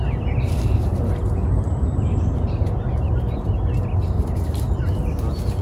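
Canada goose goslings peeping softly in short, faint chirps over a steady low rumble.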